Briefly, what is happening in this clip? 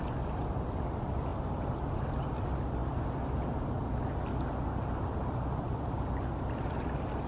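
Steady low rumble under an even wash of outdoor background noise.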